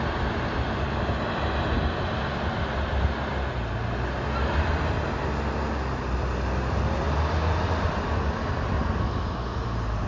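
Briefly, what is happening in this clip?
Diesel engine of a 2004 Trans-Gesco TG475 tracked feller buncher running steadily, with a continuous low engine hum.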